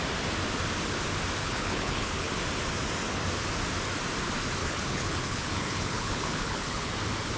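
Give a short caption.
Waterfall pouring: a steady, loud rush of falling water that stays the same throughout.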